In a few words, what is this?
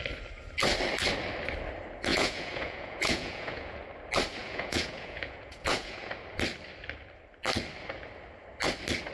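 fireworks cake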